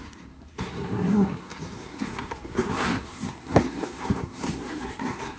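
Nylon disc golf bag and its rain fly rustling and flapping as they are handled and pulled open, with a sharper knock nearly four seconds in.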